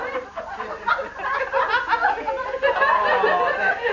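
A group of women laughing together, their voices overlapping.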